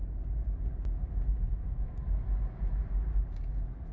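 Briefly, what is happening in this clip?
Inside the cabin of a Mitsubishi Pajero 3.5 V6 GDI driving on Goodyear Wrangler AT/SA+ all-terrain tyres (265/70R16): steady low tyre-and-road rumble mixed with the engine running, and a few brief clicks. The owner calls the tyre noise very quiet for an all-terrain tyre.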